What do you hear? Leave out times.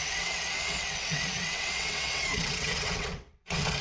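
Electric impact driver running hard, driving 5.5-inch lag bolts into a three-ply LVL beam.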